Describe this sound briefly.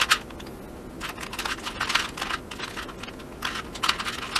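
A 2x2 Rubik's cube being turned by hand, its plastic layers clicking in uneven runs of quick turns with short pauses between them.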